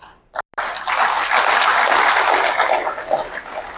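Audience applause rising about a second in, then gradually dying away.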